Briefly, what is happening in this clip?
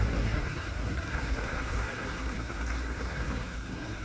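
Heavy wind rumble on the microphone over a running boat engine with a faint steady tone.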